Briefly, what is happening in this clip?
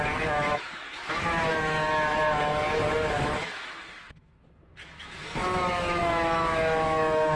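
Handheld angle grinder with a cutting disc cutting through a plywood sheet, its motor whining steadily under load.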